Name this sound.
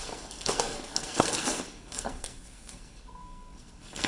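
packaging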